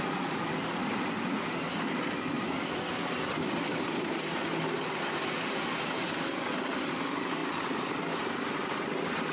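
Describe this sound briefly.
Albach Diamant 2000 wood chipper running at full load as whole logs are fed into its drum, a loud steady engine and chipper drone with frequent cracking and crunching of the wood being chipped.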